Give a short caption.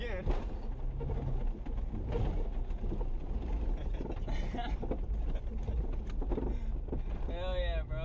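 Cabin noise of a moving 1994 Jeep Cherokee: a steady low drone of engine and road.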